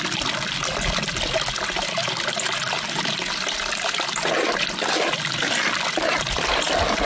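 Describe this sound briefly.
Water running steadily down a small mini-sluice over a green mat as wet paydirt is fed onto it from a bowl.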